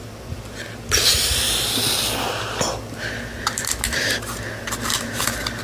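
Small hard plastic toy pieces clicking and tapping against a clear plastic display stand as they are handled and set down, with a soft rustle in the first half and a quick run of sharp clicks through the second half.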